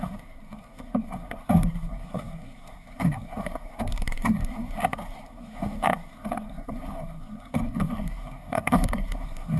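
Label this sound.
canoe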